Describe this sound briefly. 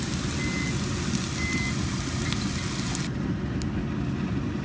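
Frozen mixed vegetables sizzling in butter in a pan over a steady low hum.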